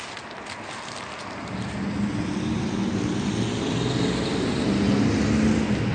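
A low engine drone fades in about one and a half seconds in, grows louder, then holds steady.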